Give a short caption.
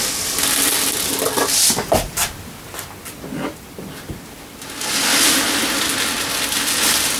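Lye (sodium hydroxide) crystals poured from a plastic jug into a foam cup: a hissing rattle of falling granules that starts and stops several times as the pour is topped up.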